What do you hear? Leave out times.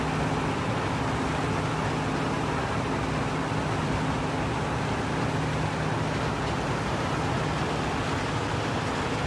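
Stone-crushing plant running: a steady, dense noise of machinery and falling stone, with a steady hum underneath.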